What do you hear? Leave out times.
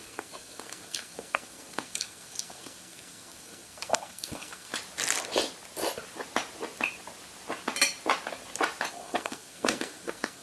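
A person eating soy-braised salmon head from a bowl.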